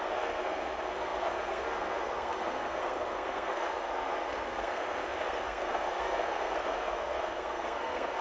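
Steady engine and tyre noise heard from inside the cab of a vehicle driving along a paved road.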